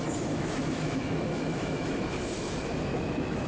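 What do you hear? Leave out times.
Freight train wagons rolling past at close range: a steady rumble and rattle of wheels on rail, with a thin, slightly rising wheel squeal running through it.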